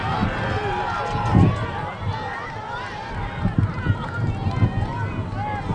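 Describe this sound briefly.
Several voices of spectators and players shouting and calling out at once across a field hockey game.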